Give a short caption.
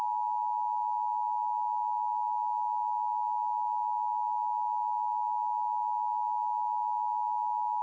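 Emergency Alert System attention tone: one loud, steady, unwavering alert tone held for about half a minute.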